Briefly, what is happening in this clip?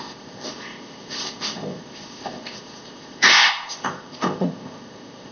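Metal clinks and clanks of a ball joint press being handled and fitted over a steel wheel hub.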